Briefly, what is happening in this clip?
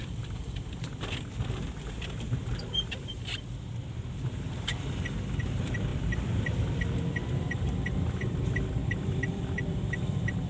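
Inside a moving car on a wet road.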